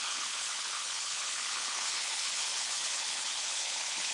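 Bone-in pork entrecotes frying in oil in a frying pan: a steady sizzle.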